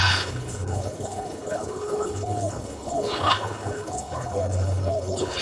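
Three harsh macaw squawks, one at the start, one about halfway and one near the end, over soft warbling calls of other birds and a low rumble.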